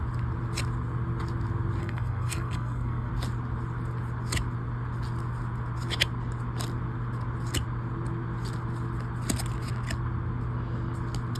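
Trading cards being handled one at a time in gloved hands: sharp, irregular clicks and snaps of card edges, about one a second, over a steady low hum.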